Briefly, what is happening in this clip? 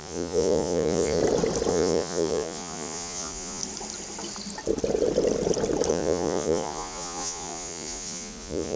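A scuba diver breathing through a regulator underwater.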